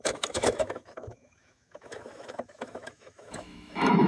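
A VCR's tape mechanism clicking and clattering in short spells as a cassette loads. Near the end a loud steady hum sets in as playback starts.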